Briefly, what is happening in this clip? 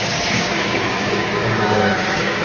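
Water running and splashing steadily into a bathtub as a dog is rinsed, growing hissier for a few long stretches.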